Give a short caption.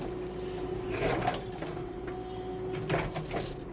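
John Deere 310SE backhoe's diesel engine running steadily under load as the bucket chews through the roots of a large maple stump. Repeated sharp cracks and knocks come from the bucket striking and breaking roots and wood.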